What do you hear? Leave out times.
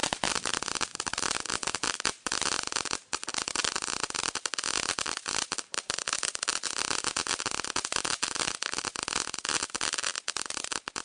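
Crackling ground fountain firework throwing out sparks with a dense, unbroken crackle of rapid small pops.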